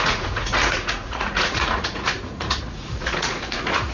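Plastic vacuum-sealer bag crinkling and rustling in gloved hands as brisket is worked into it: an uneven run of small crackles and rustles.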